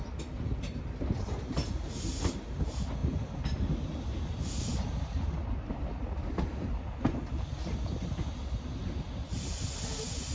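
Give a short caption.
InterCity 125 train running along the line, heard from an open coach window: a steady rumble of the Mark 3 coaches' wheels with repeated clicks over the rail joints.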